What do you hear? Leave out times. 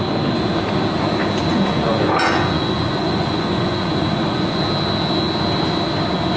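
Gas-fired glory hole furnace running with a steady rushing noise and a constant high tone, as glass on a blowpipe is reheated in the opening.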